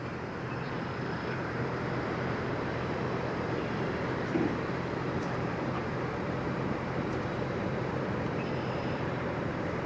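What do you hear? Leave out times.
Diesel engine of a Kenworth semi tractor pulling a trailer, running at low speed as it manoeuvres.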